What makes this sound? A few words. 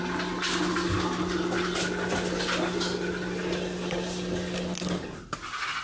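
appliance hum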